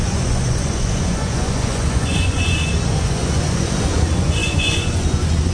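Steady street-traffic rumble. Twice, around the middle and near the end, a brief high-pitched tone sounds over it.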